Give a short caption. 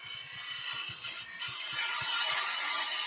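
Spindle gouge cutting a spinning wood blank on a lathe: a hissing cut in four long passes.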